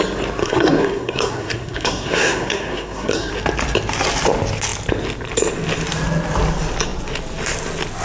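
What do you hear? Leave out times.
Close-miked eating: a person biting and chewing crisp food.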